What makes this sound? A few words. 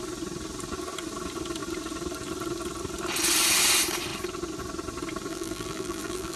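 steam injector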